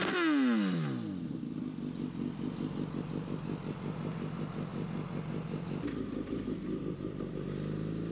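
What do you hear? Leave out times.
Suzuki GSX-S1000's inline-four engine and exhaust under way, revs rising and falling as the bike is ridden. It opens with several quick rev swings.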